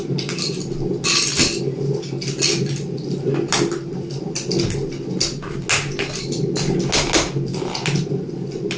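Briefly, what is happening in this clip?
Plastic toy train carriages cracking and crunching under a stiletto heel: scattered snaps and creaks.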